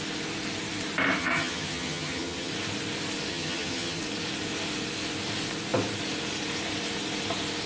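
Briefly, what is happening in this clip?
Onion-tomato masala sizzling steadily in a frying pan as spring onions are stirred in with a spatula.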